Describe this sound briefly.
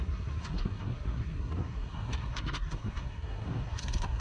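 Scattered metallic clicks and clinks of hand tools and parts being handled, over a steady low rumble.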